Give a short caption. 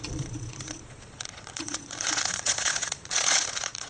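A Rubik's 4x4x4 plastic cube having its layers turned slowly by hand while working through the edge-parity algorithm.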